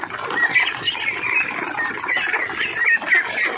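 A flock of three-month-old ducks peeping while they feed, with many short high calls overlapping without pause.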